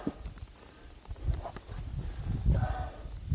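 Climber scrambling up rock: heavy breathing in gusts, with wind buffeting the microphone and a few light knocks and scrapes of hands and boots on the rock.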